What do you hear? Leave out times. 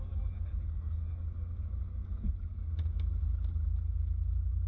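Fire rescue truck (2002 Pierce Lance) driving, its engine and road noise making a steady heavy rumble.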